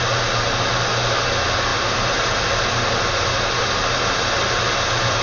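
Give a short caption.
Hot air rework station blowing a steady hiss of air while reflowing a NAND flash chip onto a logic board.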